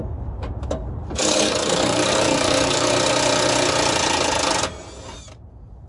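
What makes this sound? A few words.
impact wrench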